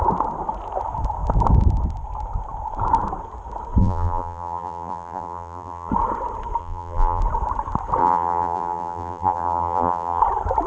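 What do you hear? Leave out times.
Muffled underwater sound picked up through an action camera's waterproof housing: water sloshing and surging, with irregular low thumps over a steady hum.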